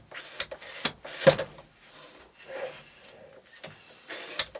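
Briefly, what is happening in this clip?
Spyderco Para Military 2's Maxamet blade slicing through natural-fibre rope on a weighted cutting-test rig: a run of short rasping cuts in groups. A few sharper knocks stand out.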